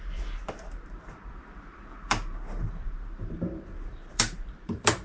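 A handful of sharp clicks and light knocks as a metal bias spring is unhooked from its slot in the plastic neck ring of a Fisher & Paykel SmartDrive washing machine, the loudest clicks in the second half.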